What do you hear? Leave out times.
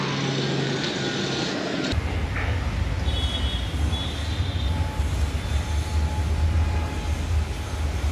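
Outdoor city ambience: crows cawing and other short bird calls over a low rumble of traffic. The background changes abruptly a few times.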